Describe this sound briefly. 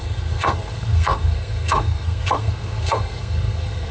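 Kitchen knife slicing a green bell pepper on a wooden cutting board.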